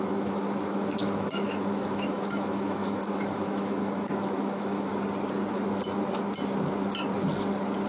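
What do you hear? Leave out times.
Eating at the table: a metal fork clicking and scraping on a glass plate, with soft chewing of noodles, as scattered sharp clicks.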